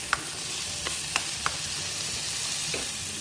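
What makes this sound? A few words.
frying shrimp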